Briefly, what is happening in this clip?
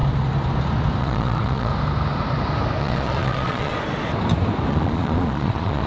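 Steady road traffic noise: vehicle engines and tyres on the road.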